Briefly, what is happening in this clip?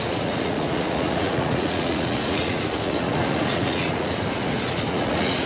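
Freight train of autorack cars rolling past.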